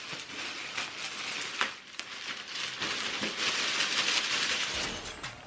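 Plastic mailer bag crinkling and rustling as it is torn open and handled, with a few sharp crackles. A low rumble comes in near the end.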